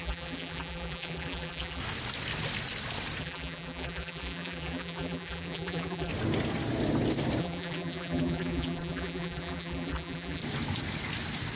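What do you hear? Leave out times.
Steady rain falling through a thunderstorm, with thunder rumbling several times.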